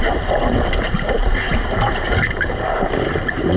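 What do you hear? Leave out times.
Busy underwater noise during an underwater rugby game: a steady churn of bubbles and water stirred by finning players, with many short knocks and clicks scattered through it.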